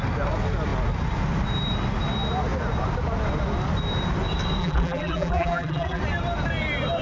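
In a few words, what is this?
crowd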